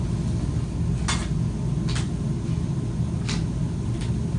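Steady low room hum with a few faint clicks.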